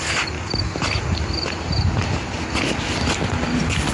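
Footsteps on pavement: a run of light, irregular scuffs and ticks, with crickets chirping faintly in the background.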